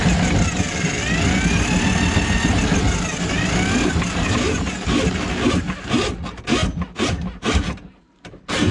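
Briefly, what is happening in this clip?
Electric drum drain auger running, its spinning cable working through a kitchen sink drain line plugged with grease.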